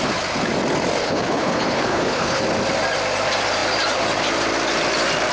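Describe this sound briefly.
New Holland T7030 tractor's six-cylinder diesel engine running steadily while it pulls a Pottinger loader wagon.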